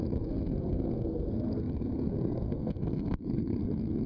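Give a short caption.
Wind buffeting the microphone and water rushing past a towed banana boat at speed, a loud, steady low rush.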